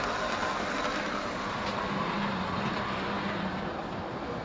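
Model Class 37 locomotive's electric motor whirring steadily as it runs round a model railway layout, with its wheels rolling on the rails while it pulls a heavy track cleaning wagon.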